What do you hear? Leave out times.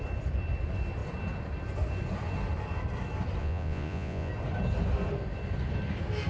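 Freight cars of a slow-moving mixed freight train rolling past: a steady low rumble of steel wheels on the rails, with occasional faint clanks.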